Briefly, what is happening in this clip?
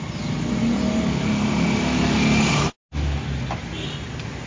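A road vehicle passing close by.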